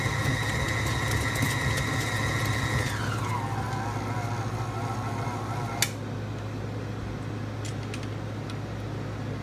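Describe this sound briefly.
KitchenAid stand mixer's motor running as it beats thick batter.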